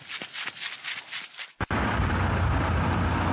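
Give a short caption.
Footsteps swishing along a grassy path at a brisk walking pace, faint and regular.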